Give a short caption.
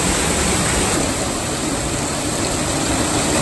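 Hot-spring water pouring over rocks and from a wooden chute into a pool, a steady rushing noise. It is louder.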